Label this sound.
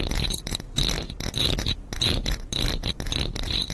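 scratching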